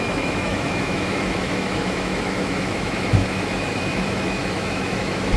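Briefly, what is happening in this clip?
Countertop blender running on carrots for carrot juice.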